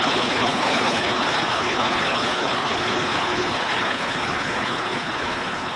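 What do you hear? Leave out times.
Rubber-tyred Montreal Metro train running into a station platform: a loud, steady rushing noise.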